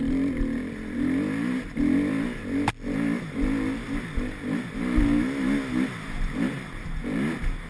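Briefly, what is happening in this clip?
Enduro motorcycle engine revving and easing off as it is ridden hard, heard from the rider's helmet.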